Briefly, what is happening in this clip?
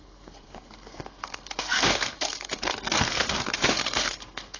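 A cardboard trading-card hanger box being torn open by hand and its contents unwrapped.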